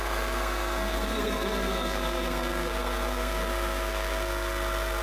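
Steady electrical mains hum with many overtones from the public-address sound system, with faint voices in the background about a second in.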